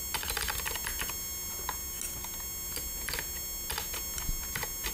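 Typing on a computer keyboard: a quick run of keystrokes in the first second, then single keystrokes every second or so.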